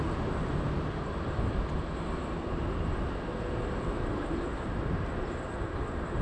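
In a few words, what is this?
car horn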